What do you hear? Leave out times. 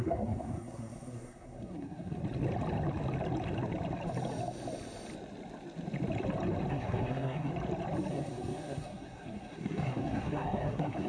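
Underwater scuba diver breathing through a regulator: a short hiss on each inhale.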